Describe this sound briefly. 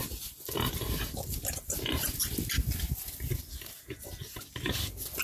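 Oxford Sandy and Black pigs, a nursing sow and her two-week-old piglets, making low, uneven grunts.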